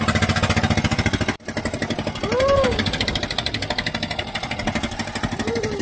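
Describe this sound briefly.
Outrigger boat's engine running steadily under way, a fast chugging pulse with wind and waves splashing along the hull.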